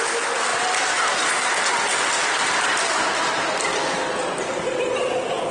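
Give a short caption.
Spectators applauding steadily in an indoor sports hall, with voices mixed in underneath.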